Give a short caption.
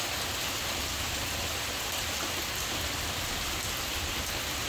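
Heavy rain falling on the roof, heard from inside: a steady hiss with individual drops ticking through it.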